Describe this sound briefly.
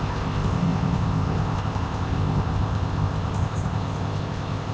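Steady low rumble of road traffic and idling engines, with no clear single event.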